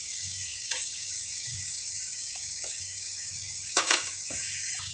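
Chicken pieces frying in oil in a pan, sizzling steadily, with a few sharp crackles and pops, the strongest about three and a half seconds in.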